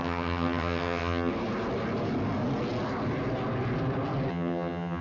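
Loud, steady jet engine noise from a twin-engine Sukhoi Flanker-family fighter flying a display manoeuvre overhead. The noise grows slightly stronger about one and a half seconds in.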